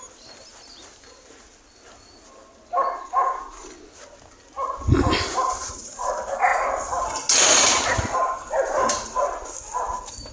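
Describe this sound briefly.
Dogs barking in short bouts.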